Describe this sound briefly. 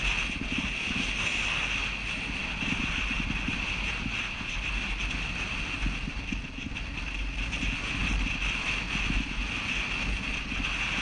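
Enduro motorcycle engine running steadily while riding on a gravel track, with wind buffeting a helmet-mounted camera microphone.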